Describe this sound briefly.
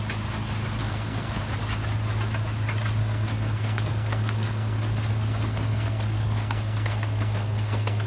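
Ride-on miniature train locomotive running steadily with a low engine hum, its wheels clicking and clattering on the track as the train moves along.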